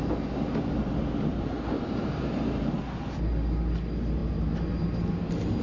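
Steady low engine rumble of airport ground noise. About three and a half seconds in, the deep rumble grows louder and the high hiss drops away, with a few faint ticks after.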